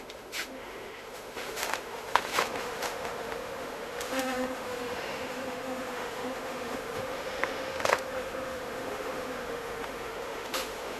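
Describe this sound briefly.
Honeybee swarm buzzing steadily as it gathers around its caged queen, with a few sharp clicks and knocks scattered through.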